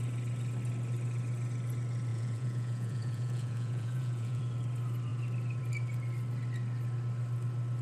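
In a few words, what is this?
lathe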